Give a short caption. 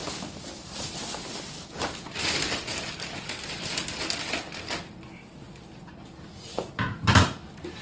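Rustling and clattering of objects being handled, with scattered knocks.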